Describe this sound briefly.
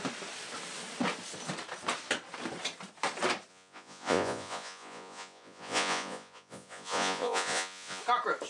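Rummaging through boxes of old fishing gear: irregular clatter, knocks and rustling as plastic tackle boxes, rods and other tackle are shifted and searched.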